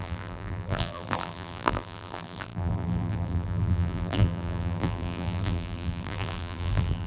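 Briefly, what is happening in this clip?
BMX bikes rolling and riding on concrete, with scattered sharp clicks and knocks from the bikes hitting the ground and ledges.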